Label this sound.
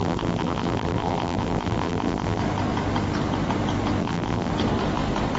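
hand tool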